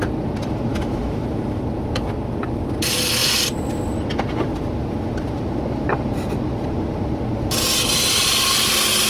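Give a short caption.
Laguna Revo 18|36 wood lathe running with a steady hum while a turning tool cuts into a spinning Afghan pine box blank.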